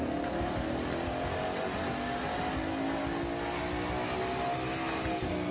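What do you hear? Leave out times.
Ford Mustang engine running hard under load on a chassis dynamometer.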